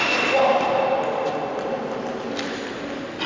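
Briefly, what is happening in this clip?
Table tennis ball clicking off the bats and table in doubles rallies, with breaks between points.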